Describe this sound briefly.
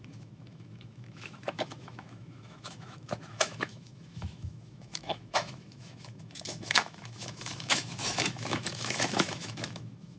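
Clear plastic shrink wrap on a small cardboard box being cut along the edge with a blade and peeled off, crinkling and tearing in irregular bursts with sharp little clicks.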